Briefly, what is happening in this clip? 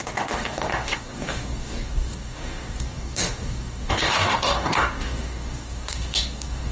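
Plastic Lego bricks being handled and pressed together: scattered sharp clicks and taps as pieces are picked up and snapped onto each other.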